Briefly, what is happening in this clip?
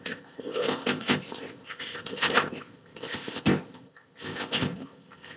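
Boston Terrier tearing and scratching at a cardboard box.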